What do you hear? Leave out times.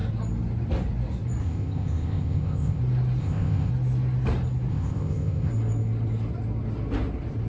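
Heritage street tram running along its track, heard from the driver's cab: a loud, steady low hum that shifts slightly in pitch a few times, with scattered clicks and knocks. Voices talk in the background.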